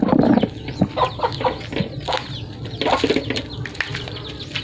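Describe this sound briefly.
Puppies eating rice from a metal basin, making many quick clicks and clatters as they chew and knock against the pan, while a hen clucks and chirps beside them.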